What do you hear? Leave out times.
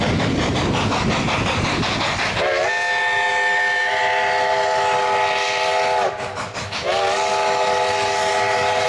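Steam locomotive whistle sounding several notes at once in the long-long-short-long grade-crossing pattern.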